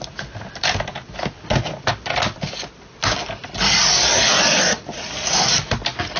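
Sliding rail paper trimmer cutting a map page. There are light clicks and taps, then a sharp click about three seconds in, then about a second of steady scraping as the blade runs along the rail through the paper.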